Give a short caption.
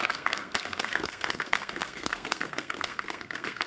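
A small group of people applauding: a dense, steady run of hand claps.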